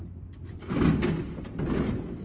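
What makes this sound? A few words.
panel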